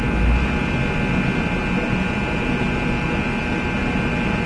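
Steady electrical hum with faint hiss: room tone, with a faint low bump about half a second in.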